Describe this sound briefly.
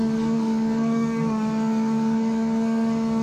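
Arctic Cat Wildcat XX race UTV engine heard from inside the cab under race throttle.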